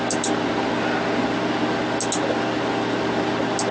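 Three faint pairs of computer mouse clicks, each a quick click-click, over near silence.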